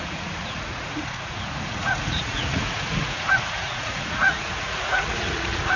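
Goose giving a series of short honks, about one a second, starting about one and a half seconds in, over a steady rush of water from the pond fountain.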